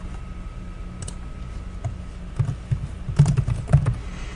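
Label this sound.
computer keyboard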